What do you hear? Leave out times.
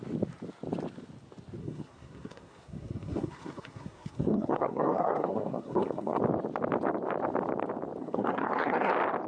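A hiker's footsteps on bare rock.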